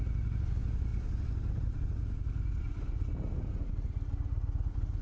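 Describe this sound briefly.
Harley-Davidson motorcycle's V-twin engine running at low revs while riding slowly, its note shifting a little now and then.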